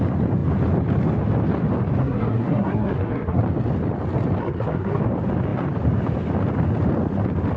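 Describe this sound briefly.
Steady wind rushing over the microphone, mixed with the road noise of a vehicle driving at speed.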